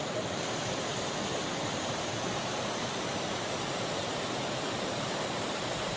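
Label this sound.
waterfall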